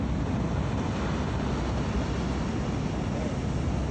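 Steady wind and surf noise, with wind rumbling on the microphone.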